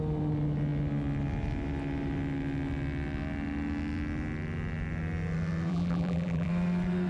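Racing minibike's engine running hard on the throttle through a corner, heard from onboard the bike, its note steady and firming up in the second half as the bike gathers speed.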